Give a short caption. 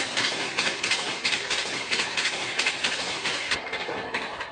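WAP7 electric locomotive's shrill horn sounding as it approaches, its pitch dropping as the locomotive passes.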